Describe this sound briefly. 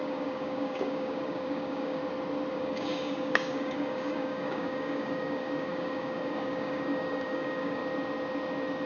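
TIG welder running with a steady electrical hum while tack-welding a broken spot weld on a metal folding chair's tubing.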